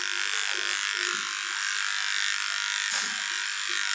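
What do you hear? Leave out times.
Electric dog grooming clippers running steadily as they cut through a Shih Tzu's coat, an even high-pitched buzz, with a few short knocks scattered through it.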